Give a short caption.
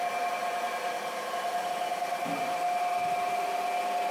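Metalworking machine tool running in a machine shop: a steady motor whine of several pitches that holds throughout with only slight wavering.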